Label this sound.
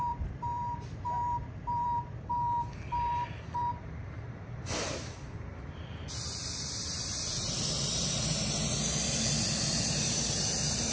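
backup alarm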